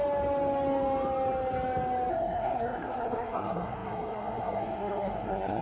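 Fire siren slowly winding down in pitch, with a second siren tone rising and falling over it through the middle. A low vehicle rumble runs beneath.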